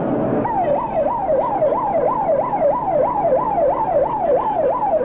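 Vehicle siren sounding a rapid yelp of falling sweeps, about three a second, taking up steadily about half a second in, over the noise of a large crowd.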